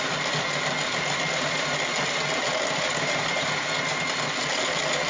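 KitchenAid electric hand mixer running steadily, its beaters whisking egg, oil and sugar in a glass bowl to beat air in: a constant motor whir with a thin high tone and rapid small ticks of the beaters against the glass.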